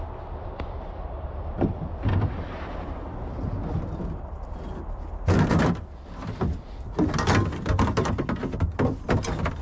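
Hard plastic kayak being slid out of a pickup truck bed and set down on the ground: a loud scrape and thump about halfway through, then a run of clattering knocks as the paddle is handled against the hull.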